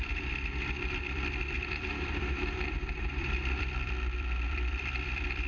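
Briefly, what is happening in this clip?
Engine of a half-scale dirt late model race car running hard at racing speed, with wind rumble on a roof-mounted microphone.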